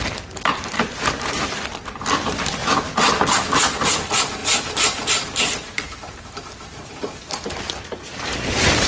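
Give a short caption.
Handling noises from work on a scooter's bodywork: rustling and rubbing.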